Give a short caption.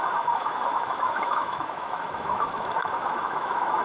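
Scuba diver's regulator breathing underwater.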